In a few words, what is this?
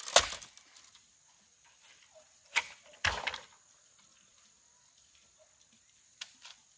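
bamboo poles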